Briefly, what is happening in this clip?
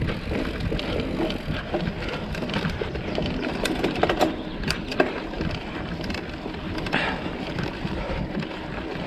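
Mountain bike being ridden over a rough trail: a steady noise of tyres rolling over the ground, broken by many small knocks and rattles from bumps.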